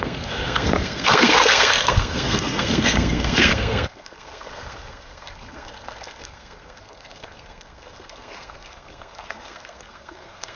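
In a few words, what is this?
river water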